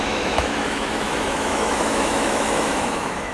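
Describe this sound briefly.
Countertop blender running steadily, grinding coconut with water into coconut milk.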